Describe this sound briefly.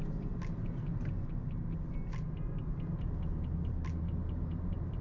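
Inside the cabin of a 2013 Kia Ceed with a 1.4-litre petrol four-cylinder, driving along: a steady low engine and road rumble.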